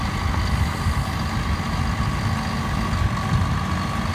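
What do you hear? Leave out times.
Engine of a 2014 RoGator RG1300 self-propelled sprayer running steadily, with a steady high whine over the low rumble.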